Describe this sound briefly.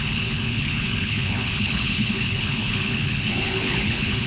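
Commercial gas-heated popcorn machine running steadily while its kettle heats the oil.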